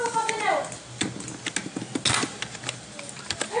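Computer keyboard keys tapped one at a time: a handful of scattered, separate clicks, the loudest a little past halfway.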